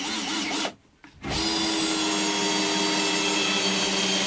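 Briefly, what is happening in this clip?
Einhell TE-CD 18/40 cordless drill-driver in first (low) gear driving a long screw into wood. The motor runs in a few short starts and stops.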